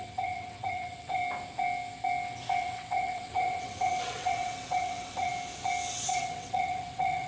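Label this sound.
level crossing bell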